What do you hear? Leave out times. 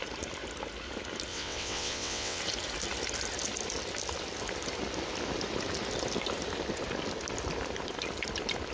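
Chicken leg pieces deep-frying in very hot oil: a steady bubbling sizzle with fine crackles throughout.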